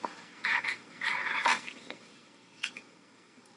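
Paper planner pages and sticker sheets being handled: two short papery rustles in the first two seconds, then a single light click near the three-second mark.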